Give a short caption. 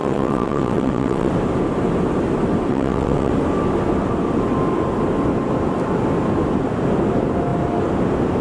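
Steady, loud rumble of a large car ferry's engines and machinery as the ship manoeuvres away from its berth, with faint on-and-off tones above it.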